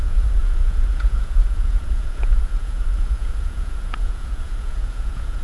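Wind buffeting the microphone as a low, uneven rumble, with three faint ticks spread through it.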